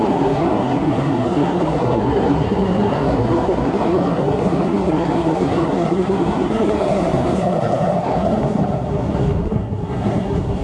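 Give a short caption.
Keikyu New 1000 series electric train pulling out and accelerating.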